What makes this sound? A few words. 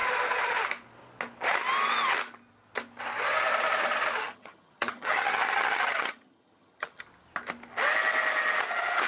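cordless driver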